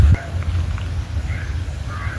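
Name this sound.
bird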